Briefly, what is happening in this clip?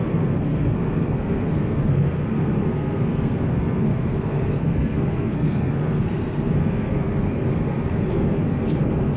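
Steady cabin noise of an Airbus A350 in cruise: an even, low rush of airflow and engine noise heard inside the economy cabin. A few faint light clicks sound here and there.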